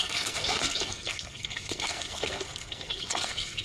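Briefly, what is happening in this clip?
A netted catch of small fish thrashing in shallow water inside a seine net while hands sort through it.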